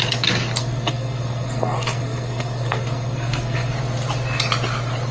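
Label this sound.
cutlery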